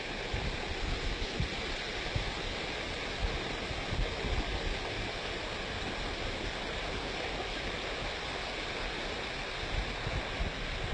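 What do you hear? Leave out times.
Muddy stormwater runoff rushing down an unpaved dirt street: a steady, continuous rush of flowing water, with occasional low thumps on the phone microphone.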